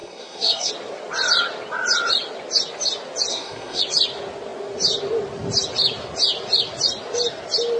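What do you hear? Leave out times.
A small bird chirping over and over.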